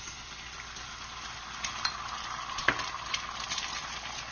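Beaten egg sizzling and crackling in hot oil in a frying pan, with one sharper click about three seconds in.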